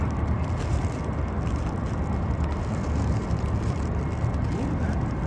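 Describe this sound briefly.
Steady outdoor background rumble of distant city traffic, with no distinct event.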